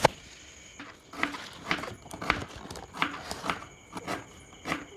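Kitchen knife slicing onions on a cutting board: a series of sharp taps, about two a second, as the blade strikes the board.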